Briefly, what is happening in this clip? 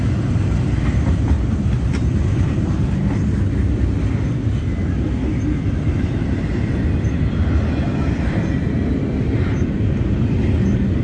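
Double-stack container train's loaded well cars rolling past close by: a steady, loud rumble of steel wheels on rail, with a few sharp clicks scattered through.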